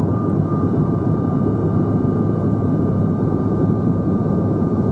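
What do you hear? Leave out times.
Cabin noise of a Bombardier CRJ900 climbing out after takeoff: its rear-mounted General Electric CF34 turbofans at climb power and the airflow over the fuselage make a steady, loud rush with a steady high whine on top.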